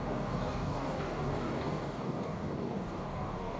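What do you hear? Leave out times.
Truck's diesel engine running steadily at low speed, heard from inside the cab, as the lorry is manoeuvred.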